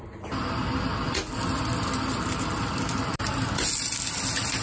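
An egg frying in a non-stick pan, sizzling steadily with sharp pops and spatters. It starts about half a second in and grows louder and more crackly near the end.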